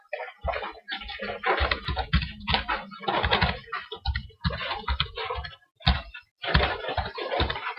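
Typing on a computer keyboard: a run of irregular key clicks with a short pause about six seconds in.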